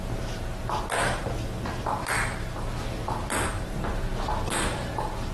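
Table tennis ball being bounced by a player between points: four faint, sharp pinging clicks about a second and a quarter apart, each with a softer tap just before it, over a quiet steady hum.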